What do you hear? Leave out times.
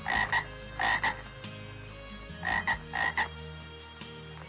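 An animal giving short double calls, six in all, at uneven intervals.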